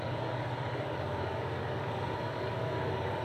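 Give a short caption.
Diesel locomotives hauling a loaded grain train, led by a streamlined Clyde CL-class unit, approaching: a steady engine drone that grows louder.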